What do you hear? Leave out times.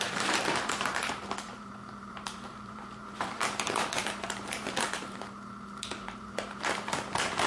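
Plastic potato chip bag with a foil lining crinkling in the hands in irregular bursts as it is picked up, turned over and handled.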